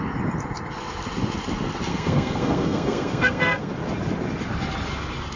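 KamAZ fire engine's diesel engine and tyres as the truck drives past, growing louder to a peak near the middle. About three seconds in, it gives a short horn toot.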